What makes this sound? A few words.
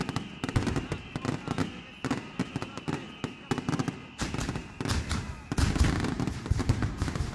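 firecrackers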